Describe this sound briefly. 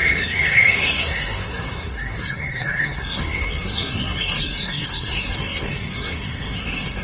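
Small songbirds singing.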